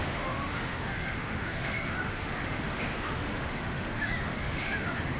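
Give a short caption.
Beach ambience: a steady wash of ocean surf, with gulls calling again and again over it.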